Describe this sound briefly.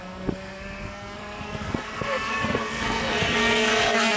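Racing go-kart engines running at high revs.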